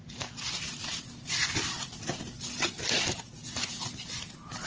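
Cardboard trading cards being handled and flipped through by hand: faint rustling and small clicks as cards slide over one another, with one sharper snap about three seconds in.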